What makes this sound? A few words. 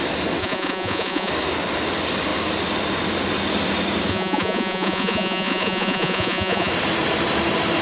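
freight train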